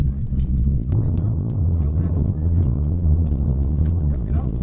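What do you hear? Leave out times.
Indistinct talking among soldiers over a steady low rumble.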